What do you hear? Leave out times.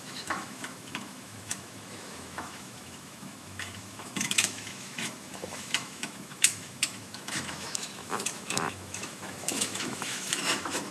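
Scattered small clicks and taps of plastic octal valve sockets being pushed and worked into their holes in a circuit board, at irregular intervals.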